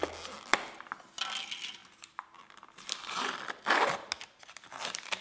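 Lid and inner seal being pulled off a plastic tub of Meiji Bulgaria yogurt: crinkling and tearing of the packaging, broken by several sharp clicks.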